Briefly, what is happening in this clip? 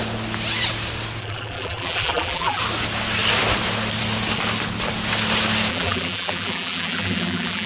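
Fabric rustling and a zipper on a hammock's mesh bug net as a person settles into the hammock.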